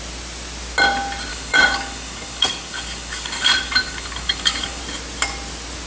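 Metal parts clinking with a bright ring: two sharper clinks about a half and one and a half seconds in, then several lighter ones.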